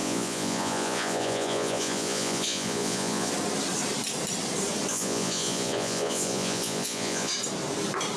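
Food sizzling at a buffet's live cooking station, a steady hiss with scattered clinks and taps of serving utensils.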